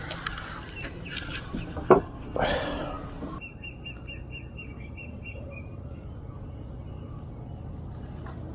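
Clicks and knocks of handling in a wooden canoe, with one sharp knock about two seconds in and a splash of the paddle in the water just after. From about three and a half seconds in, a bird gives a quick series of short high chirps, about four a second, for two seconds.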